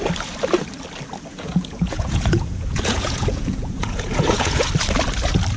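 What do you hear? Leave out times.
Water splashing and sloshing around a small boat, with scattered small knocks.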